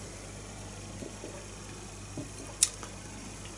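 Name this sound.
room tone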